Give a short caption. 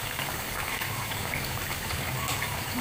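Kachoris deep-frying in hot oil, nearly done and golden brown: a faint, steady sizzle and bubbling with scattered small crackles.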